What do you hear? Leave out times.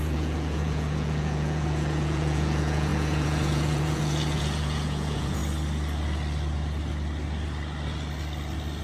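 WAP-4 electric locomotive and its express passenger coaches passing at speed.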